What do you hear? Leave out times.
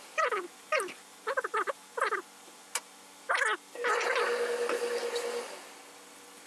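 Hands working a suit jacket's wool fabric and lining on a cutting table: rustling and short scraping strokes.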